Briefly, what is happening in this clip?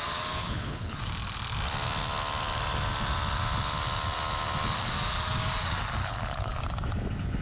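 Milwaukee SDS-Plus rotary hammer drilling a 3/8-inch hole into brick with a concrete bit: the motor whine and hammering run in three stretches.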